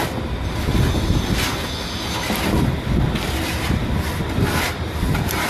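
Steel trowel throwing cement mortar onto a concrete ceiling beam and scraping it, a few sharp slaps and scrapes with loose mortar pattering down, over a steady low rumble.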